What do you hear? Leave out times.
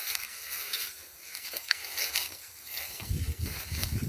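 Footsteps crunching through dry pasture grass as the phone is carried.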